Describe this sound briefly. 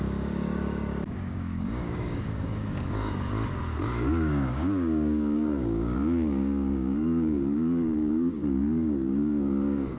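Dirt bike engine on a trail ride, heard close up.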